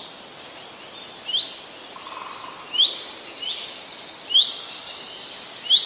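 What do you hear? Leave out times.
Birds chirping.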